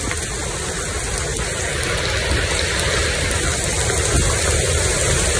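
Heavy monsoon rain pouring steadily onto forest foliage and plastic rain ponchos, a dense even hiss that gradually gets louder.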